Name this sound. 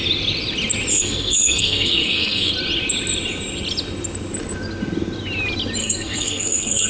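birds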